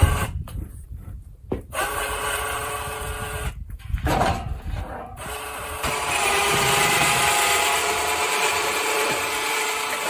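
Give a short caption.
Electric winch motor running with a steady whine as it drags a log up steel ramps onto a sawmill bed. It stops and starts a few times.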